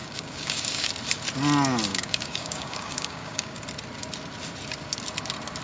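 Paper burrito wrapper crinkling in the hand while the burrito is eaten: a scatter of sharp crackles, busiest in the first half. About one and a half seconds in, the eater gives a short hum that falls in pitch.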